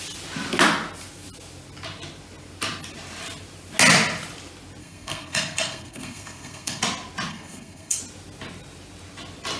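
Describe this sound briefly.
Scattered knocks and light clicks of a hand screwdriver driving screws into a chipboard drawer panel.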